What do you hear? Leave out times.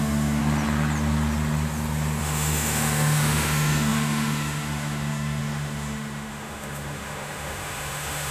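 Cars and a motorcycle passing on a wet road, their tyres hissing on the wet asphalt.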